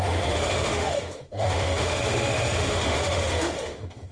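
Singer electric sewing machine stitching a seam in two runs, about a second and then about two seconds, its motor speeding up at the start of each run and slowing down at the end.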